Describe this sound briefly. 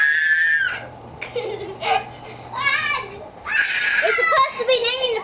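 A young girl squealing and giggling while being bounced about on a man's shoulders.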